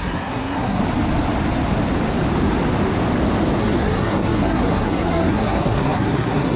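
Waterfall cascades rushing steadily: an even, unbroken noise of falling water, heaviest in the low range.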